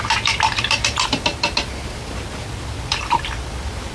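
A quick run of light clicks or taps, about five a second for nearly two seconds, then a short cluster of a few more about three seconds in.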